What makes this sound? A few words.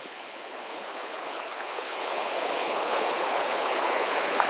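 ocean waves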